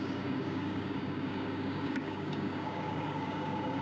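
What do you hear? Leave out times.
Metal lathe running while an 8 mm drill bit bores into a 5/8-inch steel bolt: a loud, steady machining noise.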